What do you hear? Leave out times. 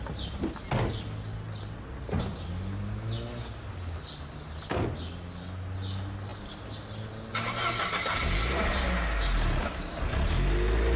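A car setting off and driving away.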